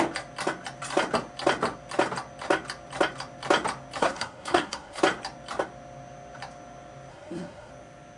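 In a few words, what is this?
hydraulic press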